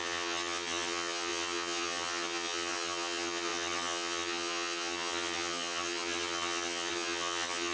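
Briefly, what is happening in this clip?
Kenwood kMix food processor motor running steadily at speed, blending aquafaba, vinegar, salt and Dijon while oil is slowly drizzled in to form mayonnaise.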